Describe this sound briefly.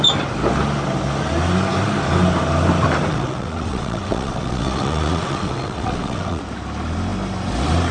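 Jeep Grand Cherokee ZJ's engine working under load as it crawls up a rock step, its note rising and falling in uneven throttle bursts.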